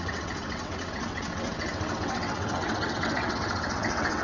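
Massey Ferguson 35 tractor's diesel engine running at low revs with a steady clatter as the tractor rolls slowly forward, growing gradually louder as it comes closer.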